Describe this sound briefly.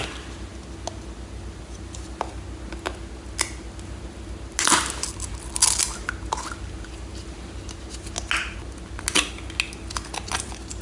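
Scattered plastic clicks, crackles and slime squishes as small bunny-shaped plastic slime containers are handled, squeezed and opened.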